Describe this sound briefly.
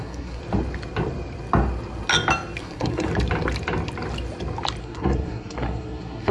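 A spoon stirring thin, milky soup in a pot: liquid sloshing, with repeated clicks and scrapes of the spoon against the pot as milk is worked into a flour-and-butter base to keep it from lumping.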